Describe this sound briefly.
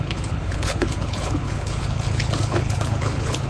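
Packaging being unwrapped by hand from a small bento lunchbox, giving faint scattered crinkles and clicks over a steady low hum.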